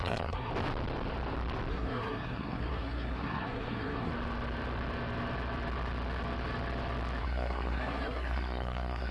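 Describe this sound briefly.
Light-rail train running along the track, heard from inside the front cab: a loud, steady rumble with a low hum and faint motor tones.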